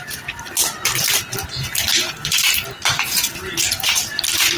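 Thin clear plastic packaging crinkling and tearing as it is peeled off a small slime toy by hand, in an irregular run of short crackly rustles.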